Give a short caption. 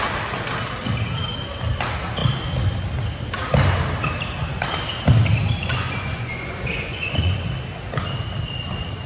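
Badminton doubles rally: rackets hitting the shuttlecock in quick exchanges, with sneakers squeaking and feet thudding on the court floor.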